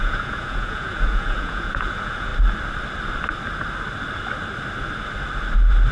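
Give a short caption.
Muffled water sloshing and knocking against an inflatable raft, over a steady hiss.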